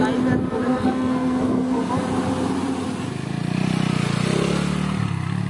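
Motor vehicle engines running on the road: a steady engine hum, then a changing engine note in the second half, cut off suddenly at the end.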